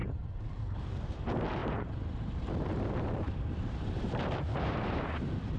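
Wind buffeting the microphone of a moving motorcycle, coming in irregular gusts over a steady low rumble from the ride.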